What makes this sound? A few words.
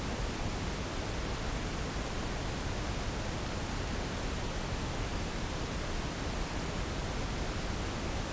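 hiss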